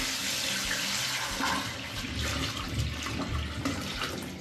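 Water pouring into a fermentation tank over chopped apples and raisins, a steady rushing splash as the fruit mash is topped up with water; the flow thins out in the second half.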